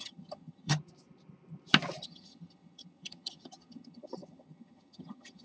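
Irregular small clicks and taps of fingers handling the plastic body of a Hubsan H501s quadcopter and pushing small wire connectors into its circuit board, with a sharper knock about one and a half seconds in.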